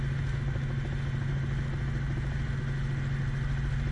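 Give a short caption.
Helicopter engine and rotors heard from inside the cabin: a loud, steady drone with a strong low hum that does not change.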